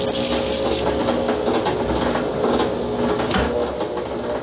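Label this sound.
washing machine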